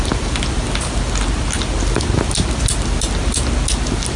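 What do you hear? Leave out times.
A kitten crunching dry cat food.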